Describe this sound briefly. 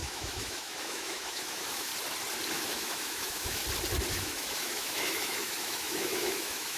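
Steady hiss of rain falling, growing a little louder.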